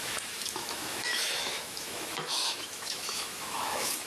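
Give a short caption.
Close-miked eating sounds: chewing leafy seasoned greens and sipping soup from a spoon, with a few sharp clicks in between.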